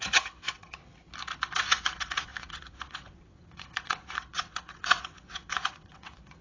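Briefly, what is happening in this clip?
Plastic 2x2 Rubik's cube being turned rapidly by hand.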